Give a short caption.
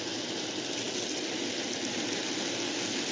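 N gauge model locomotive hauling a train of hopper wagons past: a steady whirr and rumble of motor and wheels on the track. It grows louder as the train approaches.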